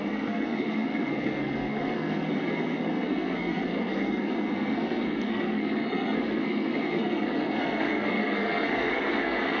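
Tracked main battle tank driving at speed: loud diesel engine and clattering tracks, the engine pitch climbing a little about a second in.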